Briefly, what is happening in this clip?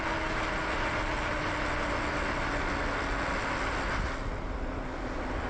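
Lyric Graffiti ebike under way.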